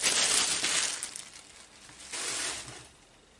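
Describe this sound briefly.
Clear plastic wrapping crinkling and rustling in irregular bursts as gloved hands pull it off a cordless jigsaw.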